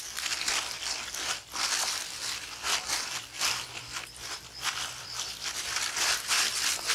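Rapid, irregular crinkling and crackling of plastic packaging being handled and worked open, with a short low knock near the end.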